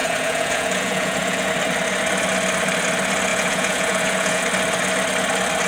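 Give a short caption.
Logan 12-inch lathe, converted to CNC, running under program with its chuck spinning a pulley blank: a steady mechanical whine from the drive.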